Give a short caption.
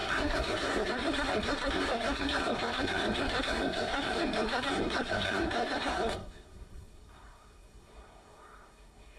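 Mazda Miata kart engine cranking on its starter, sputtering with occasional heavy firing pulses as it tries to catch.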